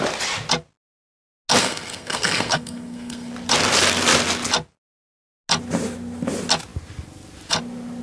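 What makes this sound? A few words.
clock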